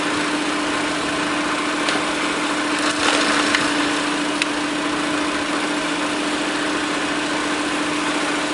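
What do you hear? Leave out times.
Engine-driven screw-cone wood splitter running steadily as its spinning threaded cone bores into log rounds, with wood cracking and splintering.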